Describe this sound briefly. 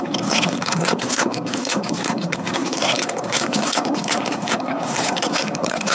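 Paper banknotes rustling and clear plastic binder pockets crinkling as cash is pulled out and flipped through by hand: a dense run of faint, crisp rustles and light clicks.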